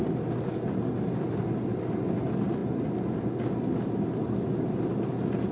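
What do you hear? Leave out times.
Airliner cabin noise during landing: steady jet noise.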